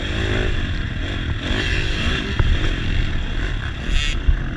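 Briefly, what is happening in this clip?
Dirt bike engine heard from the rider's onboard camera while riding a motocross track. The engine note rises and falls as the throttle opens and closes, with knocks and rattles as the bike goes over the bumps.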